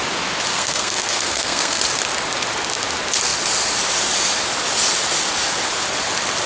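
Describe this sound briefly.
A steady rush of water underneath throughout.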